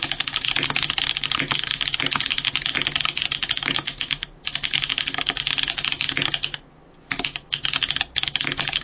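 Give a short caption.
Continuous typing on a Dolumina65 custom mechanical keyboard with lubed Holychicky switches, a polycarbonate plate and GMK keycaps: a dense run of keystroke clacks, broken by a few short pauses.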